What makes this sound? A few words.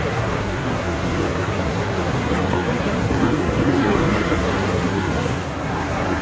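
vehicle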